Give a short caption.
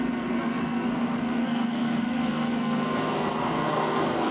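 Convoy of preserved diesel locomotives running light (Class 55 Deltic, Class 52 Western and Class 42 Warship), approaching with a steady engine drone that grows louder.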